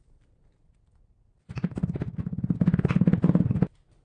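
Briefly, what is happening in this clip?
Hand rammer pounding damp green foundry sand into a small metal casting flask, in two bouts of rapid strikes.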